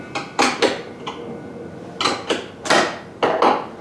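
A series of short, sharp knocks and clicks, about eight in small clusters. They come from small wooden pen-blank pieces and a miter saw's bolted stop-block jig being handled and set down on the saw table.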